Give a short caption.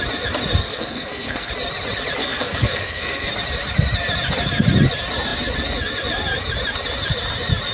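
Electric drive motor and gearbox of a child's battery-powered ride-on toy motorcycle whining steadily as it drives along.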